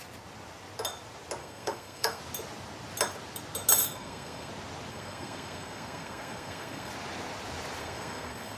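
Metal spatula clinking and tapping against a glass beaker and a paper thimble as crushed walnuts are packed in: about eight sharp clicks over three seconds, the last the loudest, over a steady hiss that grows slightly louder in the second half.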